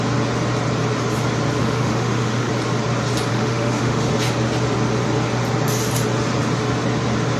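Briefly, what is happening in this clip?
Steady hum of an electric fan or ventilation unit, a low even drone with a constant tone under a wash of airy noise.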